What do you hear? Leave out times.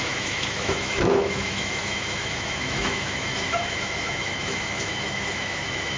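Water running steadily into a stainless steel sink.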